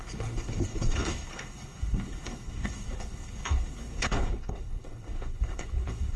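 Footsteps and rustling from a hand-held camera as someone walks through a house, with a few knocks. A sharp door knock about four seconds in is the loudest sound.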